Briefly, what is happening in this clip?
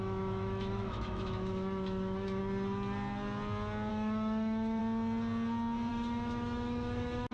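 Mazda RX-8's 192 PS four-port Renesis rotary engine, breathing through a long-tube exhaust with a Borla silencer, pulls hard with its pitch climbing slowly.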